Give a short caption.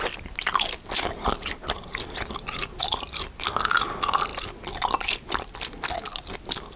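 A woman chewing bubblegum close up.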